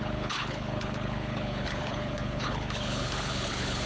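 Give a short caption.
The 14 hp Kohler engine of a firewood processor running steadily while the machine works a log.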